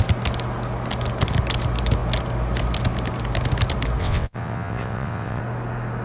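Rapid typing on a Dell laptop keyboard, many quick key clicks over a low steady hum. After about four and a half seconds the typing stops suddenly, leaving the hum with a couple of faint clicks.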